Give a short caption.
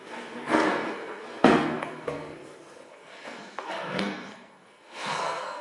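Footsteps scuffing and crunching on a debris-strewn floor.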